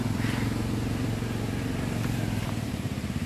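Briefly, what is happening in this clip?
A motorcycle engine running steadily at low speed, with a fast, even putter.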